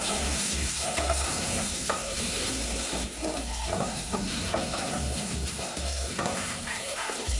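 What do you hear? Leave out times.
Sliced onions and ginger-garlic paste sizzling in hot oil in a nonstick kadhai, stirred steadily with a spatula that scrapes and taps the pan. Underneath, low sustained notes change in steps.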